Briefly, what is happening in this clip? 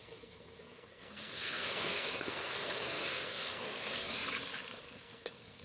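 Food frying in a pan of hot oil, sizzling steadily.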